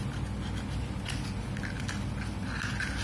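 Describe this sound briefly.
Small cardboard packaging handled in the hands: a few faint clicks and light rustling.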